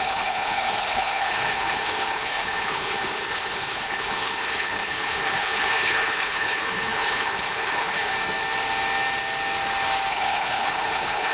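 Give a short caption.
Dolmar corded electric chainsaw running steadily with a steady motor whine as its chain cuts into a beech stump.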